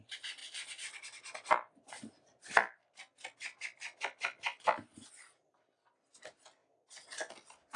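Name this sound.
ink blending tool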